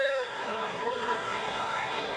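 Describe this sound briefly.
Many car horns honking at once in celebration, long held blasts overlapping.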